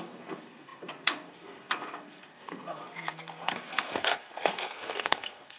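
Irregular metal clicks and clanks, sharp and uneven, coming thickest in the second half, with voices talking in the background.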